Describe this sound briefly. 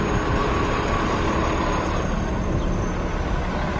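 Street traffic with a steady low rumble.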